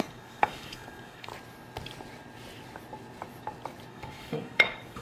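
Wooden rolling pin rolling dough flat on a floured wooden board, with scattered light taps and knocks of the pin and dough against the board, a few of them sharper.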